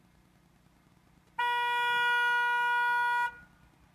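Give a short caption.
Car horn sounding insistently from a car behind.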